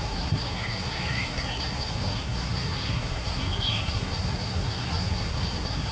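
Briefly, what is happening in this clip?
An insect trilling at a high pitch in rapid, even pulses without a break, with scattered short bird chirps over a low, steady background rumble.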